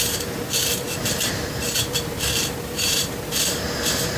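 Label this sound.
knife scraping skin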